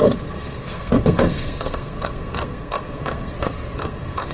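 Scroll wheel of a Jumper T16 radio transmitter being rolled through menu options: a run of small, light clicks, with a few louder knocks about a second in.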